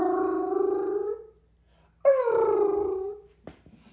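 A man's exaggerated mock wailing, like theatrical crying: two long drawn-out wails, each starting high and falling in pitch, with a short pause between them.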